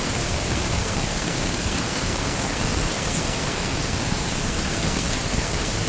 water spraying out of a nozzle of a hose sprinkler. interesting combination of different water sound. water dripping from the hose, heavy drops hitting the ground to the left and noise of the spray on the right. (roland r-07)